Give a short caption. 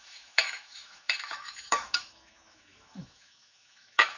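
A long metal spatula clinking and scraping against a stainless steel bowl and plate while fish curry is ladled onto rice: a dozen or so sharp separate clinks with pauses between.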